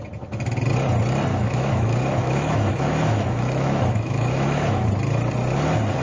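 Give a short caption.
Kawasaki Barako 175's single-cylinder four-stroke engine running at idle, its speed rising and falling a little.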